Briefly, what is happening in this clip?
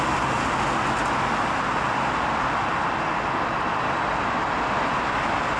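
Jet airliner taking off, its engine noise slowly fading as it climbs away.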